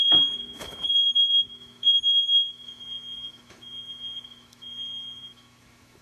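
Smoke alarm going off during stovetop cooking: one steady high-pitched beep in long stretches with short breaks, cutting off near the end. A couple of knocks sound under it about half a second and half a second in.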